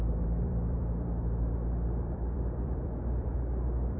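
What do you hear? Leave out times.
Steady low hum of a car's engine and road noise while it travels at speed on a highway, heard from inside the cabin.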